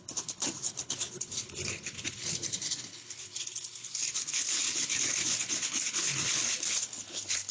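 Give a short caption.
Fast back-and-forth rubbing of a small sanding stick on the edge of a cured resin casting, a quick run of scratchy strokes with a couple of brief pauses, smoothing the edge so it no longer cuts.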